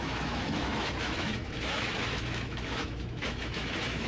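Clear plastic wrapping crinkling and rustling around a new infant car seat as it is pulled out of a cardboard box, with a few sharp crackles.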